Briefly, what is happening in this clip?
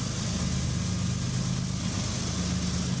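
BNSF GE ES44DC diesel locomotive powering a long double-stack intermodal train out of the station, its engine running under load.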